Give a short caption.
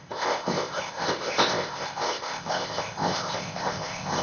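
Slag being cleaned off a fresh stick-electrode weld bead on steel.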